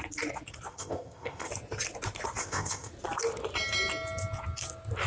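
Close-miked eating sounds: wet mouth clicks and chewing of a curry-and-rice meal. About four seconds in, a clink rings on for about a second, like a utensil or dish being knocked. A louder, longer mouth sound follows near the end.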